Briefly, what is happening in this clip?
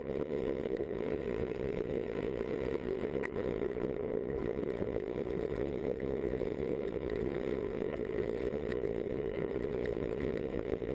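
Steady, loud wind rush on a bike-mounted action camera's microphone as a road bike descends at about 45–50 km/h.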